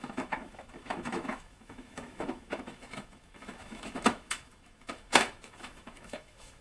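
Black plastic filter frame of an air purifier being handled and slid into the unit's plastic housing: faint scraping rustles, then a few sharp clicks about four and five seconds in as it seats.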